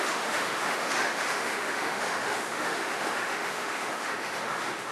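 Audience applauding, with one loud single clap close by just after the start; the applause eases off slightly toward the end.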